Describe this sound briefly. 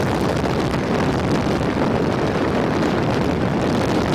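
Steady wind rush over the microphone at speed, mixed with the rolling hiss of wheels on asphalt.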